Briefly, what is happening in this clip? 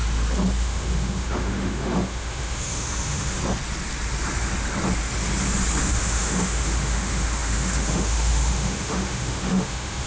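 Heavy rain beating on a car's roof and windscreen, heard from inside the moving car, over the car's engine and tyres on a waterlogged road.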